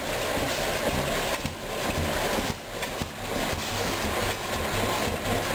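Large antique stationary gas engine with twin flywheels running steadily, a repeating low chugging under a wash of mechanical noise.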